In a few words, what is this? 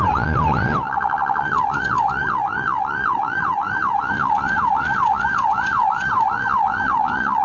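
siren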